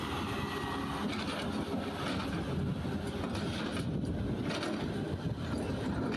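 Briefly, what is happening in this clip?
Diesel dump truck engine running steadily under load as the loaded truck drives off up a gravel haul road.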